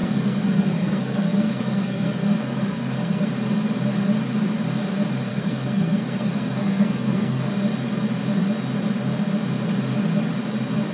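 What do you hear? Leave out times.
Delta 3D printer's closed-loop stepper motors running a print at speed: a steady whirring hum that wavers as the print head moves.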